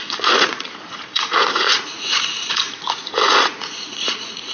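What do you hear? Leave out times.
A person chewing and eating chicken and glass noodles close to the microphone: a string of small crunchy, wet clicks.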